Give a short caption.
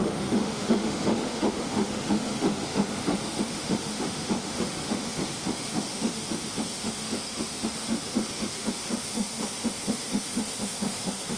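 Two LMS Black 5 4-6-0 steam locomotives pulling away from a stand: a steady hiss of steam that builds.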